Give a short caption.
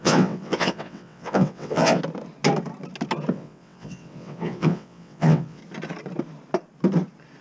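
Scrap items being handled and set down: a long run of irregular knocks, thunks and clatter.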